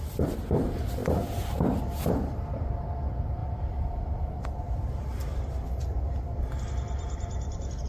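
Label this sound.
gunshot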